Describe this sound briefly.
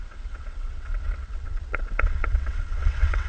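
Wind rumbling on a GoPro's microphone while skiing downhill, with the skis hissing and scraping over packed, groomed snow and many short scattered clicks.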